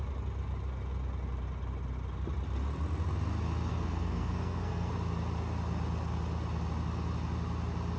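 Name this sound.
tractor engine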